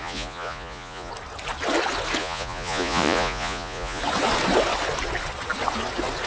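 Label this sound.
sea water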